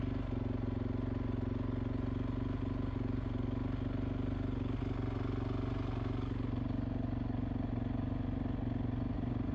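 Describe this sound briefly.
Motocross motorcycle engines running loudly and steadily.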